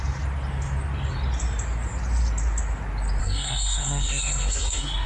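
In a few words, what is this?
birds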